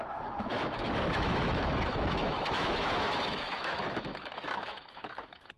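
Car crash recorded from inside the cabin: a loud, sustained crashing noise with cracking and breaking, easing off after about four seconds and cutting off suddenly near the end.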